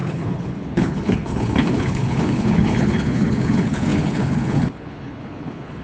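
Orange plastic trash bin on a caster dolly rolling over concrete: a steady rumble from the wheels with scattered rattles and knocks. It cuts off suddenly about five seconds in, leaving quieter ambience.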